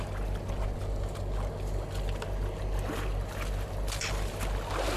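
A small fishing boat's engine running steadily at idle, with a few faint clicks and a short splashy hiss near the end.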